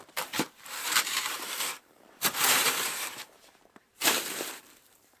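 Snow shovel digging and scraping into fresh, fluffy snow in about four strokes, each a short crunching scrape.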